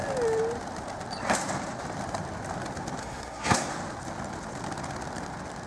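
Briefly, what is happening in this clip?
A released flock of racing pigeons flapping away in a dense whirr of wingbeats that fades as the birds climb off, crossed by about six sharp cracks.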